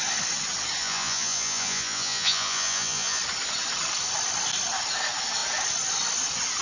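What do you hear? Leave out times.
Nature-ambience background track.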